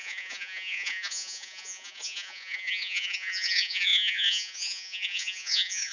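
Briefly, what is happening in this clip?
Songbirds singing and chirping together, many short overlapping calls and trills in a continuous chorus.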